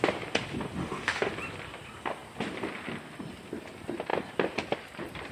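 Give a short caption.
Neighborhood fireworks and firecrackers going off: many sharp pops and bangs at uneven intervals, some much louder than others.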